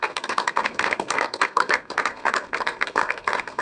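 Several people clapping in a round of applause: dense, irregular hand claps throughout.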